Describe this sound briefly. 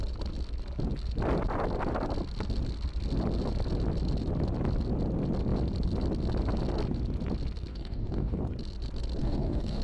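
Mountain bike riding over a stony gravel track: the tyres rumble and rattle over loose stones, with heavy wind buffeting on the microphone.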